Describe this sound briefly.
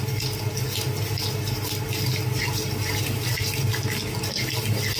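Wet, soapy fingers rubbing and massaging a lathered face: soft, irregular squishes and small sticky clicks, over a low steady hum.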